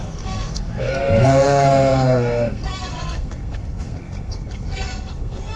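Sheep and goats bleating: one long, wavering bleat about half a second in, then a few shorter, fainter calls.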